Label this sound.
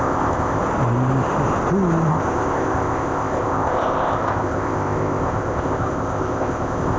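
wind and surf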